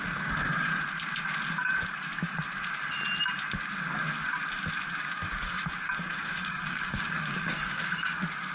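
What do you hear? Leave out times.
Underwater ambience heard through a camera housing: a steady faint crackle with scattered sharp clicks.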